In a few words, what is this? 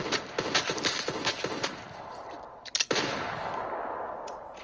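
gunfire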